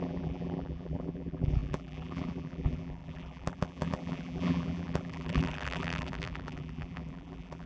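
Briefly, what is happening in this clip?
A fireworks display: aerial shells bursting in sharp bangs at irregular intervals, over a low rumble.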